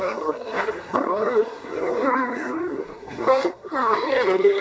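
A crowd of California sea lions hauled out together, barking and growling over one another in a continuous run of overlapping, rising and falling calls.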